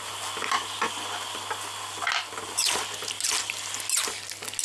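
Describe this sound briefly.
Spiced sauce boiling in a wok with a steady hissing bubble.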